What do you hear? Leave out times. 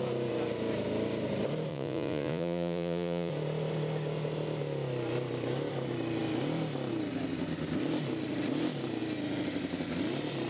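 1979 Benelli 500 four-cylinder race engine on open exhaust pipes, running and being revved.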